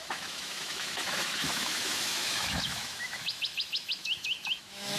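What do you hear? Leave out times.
Birds calling with short repeated high notes.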